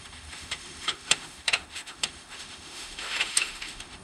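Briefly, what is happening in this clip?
Small metallic clicks and clinks of clutch pressure-plate bolts being handled and threaded in by hand.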